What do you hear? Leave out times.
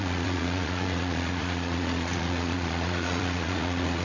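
Steady electrical hum and fan whir in a small room.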